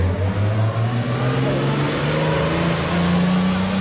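Vintage racing car's engine accelerating hard up the hill, its pitch rising steadily throughout.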